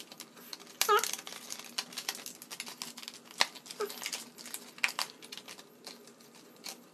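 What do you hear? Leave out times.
Fingers handling and picking at a RAM retail box, giving scattered clicks, scratches and crinkling as a fingernail works at the barcode seal sticker that keeps the box shut.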